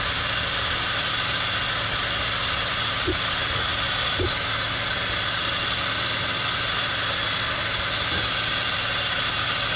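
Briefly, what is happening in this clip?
Creality Falcon2 22 W laser engraver running an engraving job on plywood: a steady whir and hiss with a high, even whine, and a few faint clicks.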